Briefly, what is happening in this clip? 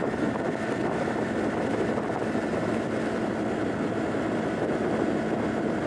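Honda Giorno 49cc scooter's small four-stroke single-cylinder engine running steadily while riding, a constant drone with wind noise, its pitch shifting a little with road speed.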